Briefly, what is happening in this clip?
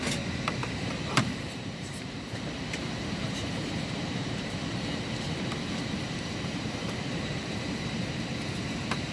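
Steady airliner cabin noise on the ground: a low hum of air conditioning and aircraft systems with a thin, steady high whine over it. A few sharp clicks sound now and then.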